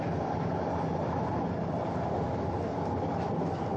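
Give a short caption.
Inside a moving Vancouver SkyTrain car: steady rumble of the wheels on the elevated guideway, with the whine of the car's linear induction motors.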